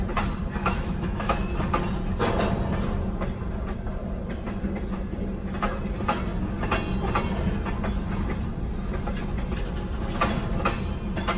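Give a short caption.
Freight cars (covered hoppers and boxcars) being shoved across a road crossing: a steady low rumble of rolling wheels with irregular, sharp clacks as the wheels pass over rail joints.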